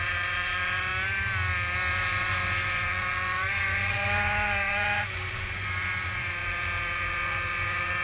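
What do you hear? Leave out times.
Racing quad's engine heard from on board, pitch climbing steadily under throttle and dropping back sharply several times as the quad goes round corners.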